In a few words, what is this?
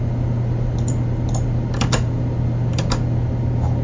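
computer keyboard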